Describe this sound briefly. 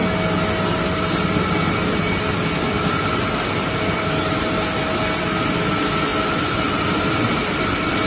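Bevel gear lapping machine running steadily: a constant mechanical hum with a few faint steady tones over it.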